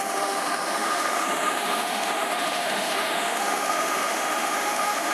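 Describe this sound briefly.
1967 Belarus tractor's diesel engine running steadily under load while driving a rear rotavator through the soil, with a steady whine of level tones over the engine noise.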